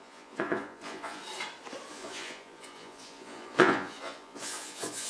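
Support pieces being pushed into place under a table leaf: a few knocks and clatter of wood, the loudest a little before four seconds in, then some sliding and rubbing near the end.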